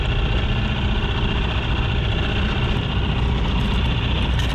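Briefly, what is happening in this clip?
Small four-stroke outboard motor running steadily at idle.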